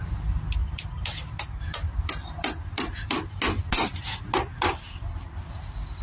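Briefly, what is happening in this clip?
Farrier's hammer tapping horseshoe nails into a horse's hoof.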